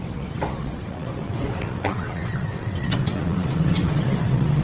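Scattered sharp metallic clinks of hand tools and parts at a car's front wheel hub and strut during shock absorber work, over a low steady hum that grows louder toward the end.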